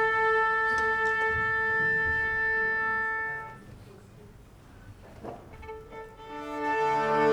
Sønder Blvd., København, Denmark - Pre-concert atmosphere
Pre-concert atmosphere, KUSO amateur orchestra.
Ambiance d’avant concert. Orchestra amateur KUSO.
24 June, ~14:00